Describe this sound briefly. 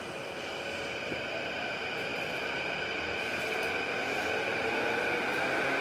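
JR East electric commuter train's VVVF inverter and traction motors whining in several steady tones over running noise, growing steadily louder.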